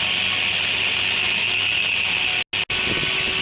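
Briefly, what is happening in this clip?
1880s Gaar Scott circular sawmill blade ripping through a Chinese elm log with a loud, steady high-pitched whine in the cut.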